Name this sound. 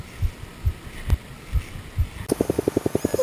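RC airplane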